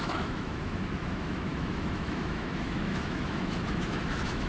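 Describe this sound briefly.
Strong wind buffeting the microphone: a steady, loud low rumble.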